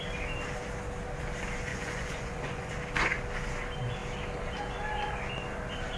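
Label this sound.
bird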